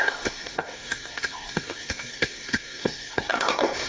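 Wooden pestle pounding in a clay mortar, steady knocks about three a second, with a few ringing clinks of mussel shells going into a metal wok. Sizzling starts near the end as the mussels heat in the pan.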